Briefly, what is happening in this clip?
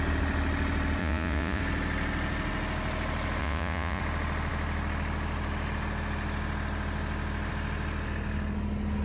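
Perkins diesel engine of a Mosa GE 35 PSX super-silenced generator set running steadily at constant speed.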